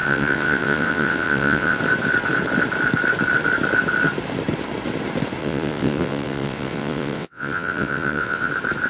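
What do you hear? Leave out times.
Steady heavy rain falling.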